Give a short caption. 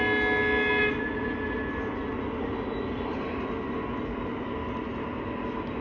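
O scale model diesel trains running on the layout's track with a steady rolling hum.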